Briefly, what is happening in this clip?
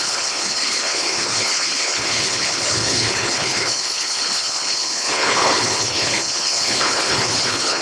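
Band saw running, its blade cutting a curved piece of hardwood, with a steady high hiss and a low hum.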